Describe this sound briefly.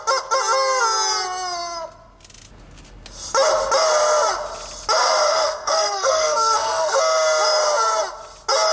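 Rubber squawking-chicken toys squeezed by hand, giving loud screeches that slide down in pitch. Long drawn-out screams alternate with quick runs of short squawks.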